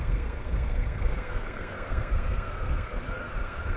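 CFMoto 800 motorcycle's engine running, with a strong uneven low rumble and a faint wavering whine that comes in about a second in.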